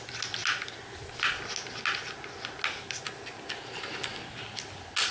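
Irregular light clicks and taps of hard plastic from a small toy drone being handled as the screw on its battery compartment door is undone and the door is worked loose. One sharper click comes near the end.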